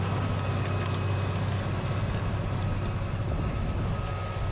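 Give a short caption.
Deutz Fahr 6175 TTV tractor's six-cylinder diesel engine running steadily under load while pulling a chisel plow through the soil.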